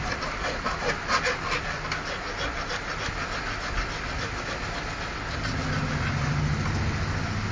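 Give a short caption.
Hand file rasping in quick, repeated strokes across the edge of a small sand-cast metal buckle, deburring and finishing the casting.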